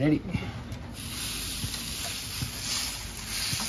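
Marinated meat kebab skewer sizzling on a hot stainless-steel barbecue hotplate. The hiss starts suddenly about a second in as the skewer is laid down with tongs, then holds steady.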